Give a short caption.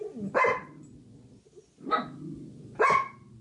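Two dogs vocalising together.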